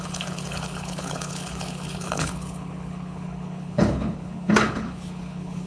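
Boiled water poured from a kettle into a large aluminium pot of tomato-and-onion base, the stream stopping about two and a half seconds in. Two knocks a second apart follow, over a steady low hum.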